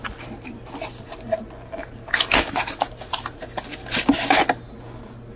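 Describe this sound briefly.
Plastic shrink-wrap and a foil trading-card pack being torn and crinkled by hand, in short bursts with pauses between them.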